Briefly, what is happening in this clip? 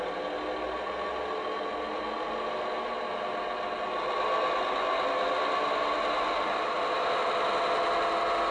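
A Dapol Class 21 model locomotive's DCC sound decoder playing through its small EM1 speaker.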